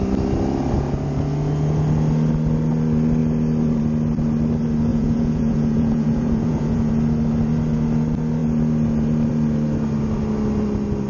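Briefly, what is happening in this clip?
Honda VFR800X Crossrunner's V4 engine running under way, heard from on the bike, its note stepping up and down several times with throttle and gear changes, over steady wind and road noise.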